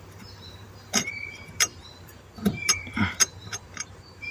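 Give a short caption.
A nail clicking and scraping against the metal gear teeth inside a lawnmower wheel as packed dirt is picked out.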